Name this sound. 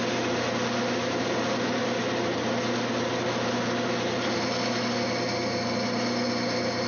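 metal lathe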